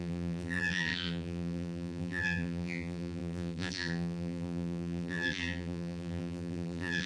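Cockatiel calling repeatedly: about six short, pitched calls, roughly one every second and a half, over a steady low hum.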